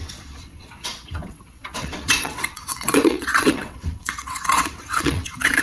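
Ice being crunched between the teeth: a run of sharp, irregular crunches and chews, quiet at first and densest from about two seconds in.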